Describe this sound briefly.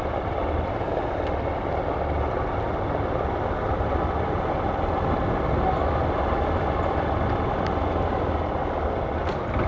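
Motorcycle engine running steadily under way, mixed with wind rushing over the helmet microphone.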